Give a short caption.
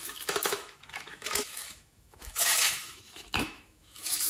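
Hard plastic toy containers being handled and opened close to the microphone: irregular clicks, taps, clatters and rustles of plastic.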